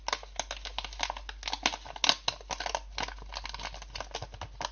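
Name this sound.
paper packet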